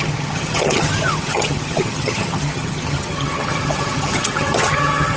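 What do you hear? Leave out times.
Water splashing and sloshing as dogs wade and swim in shallow lake water, in irregular splashes over a steady low hum.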